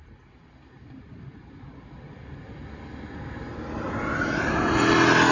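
Mercedes-Benz E63 AMG V8 at full throttle approaching and passing close by, its engine and tyre noise building steadily for several seconds to a loud peak, then cutting off suddenly near the end.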